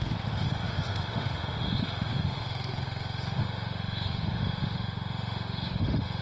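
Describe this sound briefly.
Small petrol rotary tiller's single engine running steadily as its tines churn through dry soil.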